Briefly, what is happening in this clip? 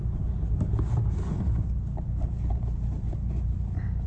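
Hands handling and opening cardboard drone packaging, with scattered light scrapes, taps and rustles, over a steady low rumble.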